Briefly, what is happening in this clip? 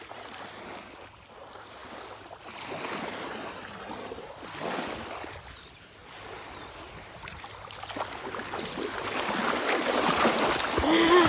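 Small waves lapping at the shore, with wind gusting on the microphone so the noise swells and fades.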